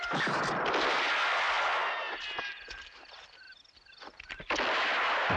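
Layered gunshot and ricochet sounds in an electroacoustic composition: a loud blast less than half a second in and another about four and a half seconds in, each a long noisy wash that fades over a couple of seconds. In the quieter stretch between them come scattered clicks and thin falling whines.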